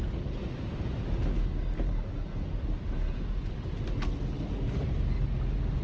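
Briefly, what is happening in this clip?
Wind buffeting the microphone over open sea, with the rush and slap of choppy waves around a small boat; a steady, heavy low rumble with a few faint ticks.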